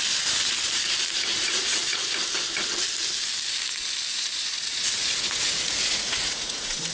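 Carrots, asparagus and green beans sizzling in butter in a skillet over a wood fire, a steady hiss, with a few clicks as chopsticks turn them in the pan.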